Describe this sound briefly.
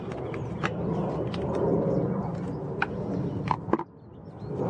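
Scattered light clicks and knocks of hand tools working on a small two-stroke chainsaw engine, over a steady low background rumble.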